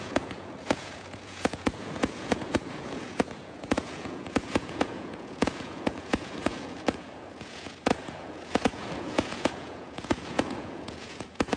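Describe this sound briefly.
Aerial fireworks going off in a continuous barrage across the water.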